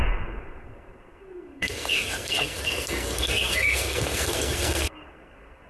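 A single slowed-down axe strike into a tree trunk: a deep thud that dies away over about a second. About two seconds in, a stretch of outdoor sound at normal speed begins, with birds chirping and a few light clicks, and it cuts off suddenly about five seconds in.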